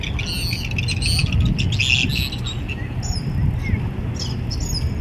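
Small birds chirping, many quick irregular high-pitched chirps, over a steady low rumble.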